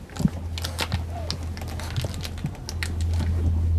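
Four-week-old Otterhound puppies scuffling and chewing on toys and bedding: faint rustling and crinkling with scattered small clicks, over a low steady hum that grows a little louder near the end.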